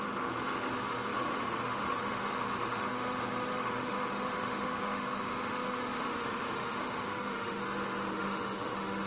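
Drill press running at 3000 RPM with a carbide-tipped masonry bit pressed into a hardened steel file: a steady motor hum under a harsh, even hiss of the carbide grinding on the hard steel. A short click sounds near the end.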